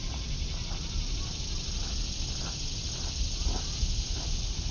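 A steady, high-pitched drone of insects in the surrounding woods, unchanging in level, with a faint low rumble beneath it.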